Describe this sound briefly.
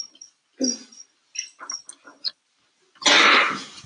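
A person coughing and clearing their throat.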